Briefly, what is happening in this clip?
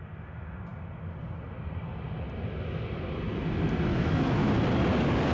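E5-series Shinkansen passing through a station at high speed.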